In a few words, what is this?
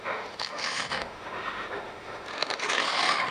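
fishing rod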